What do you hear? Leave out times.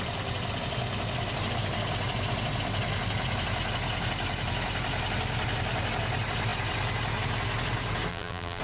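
Tour coach's diesel engine idling with a steady low hum, mixed with street traffic.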